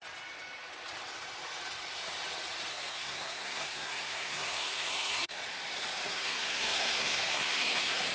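Märklin H0 ICE model train running fast on the track, a steady rushing whir of motor and wheels that grows louder in the second half as it comes closer. The sound drops out briefly twice, near the start and about halfway through.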